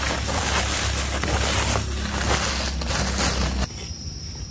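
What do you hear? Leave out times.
Outdoor rural ambience under a steady high-pitched insect drone.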